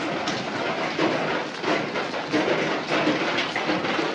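Rain falling heavily: a dense patter of separate drop impacts over a steady hiss, swelling and easing a little.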